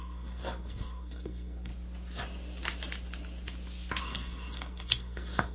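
A square sheet of paper being folded and creased by hand on a cutting mat: faint rustling with scattered small crisp clicks and scrapes as the folds are pressed down.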